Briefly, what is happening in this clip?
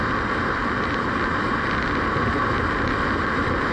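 Steady drone of a road vehicle driving along, tyre and engine noise.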